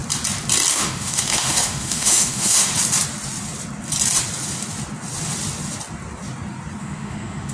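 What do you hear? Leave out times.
Clear plastic wrapping crinkling and rustling as a new tractor torque amplifier unit is unwrapped.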